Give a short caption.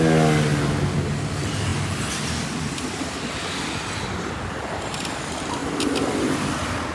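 Steady road traffic noise from a busy avenue as cars pass.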